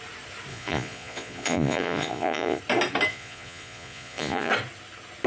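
Dishes and cutlery clattering in about six short bursts as kitchenware is handled, the busiest stretch about one and a half to two and a half seconds in.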